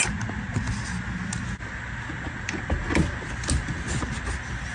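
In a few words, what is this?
cordless screwdriver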